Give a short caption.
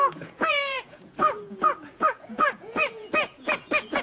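Squawking hen calls imitated for a white hen glove puppet.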